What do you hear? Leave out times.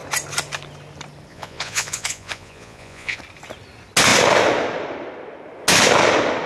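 Gunshots from a competitor shooting a 3-gun stage.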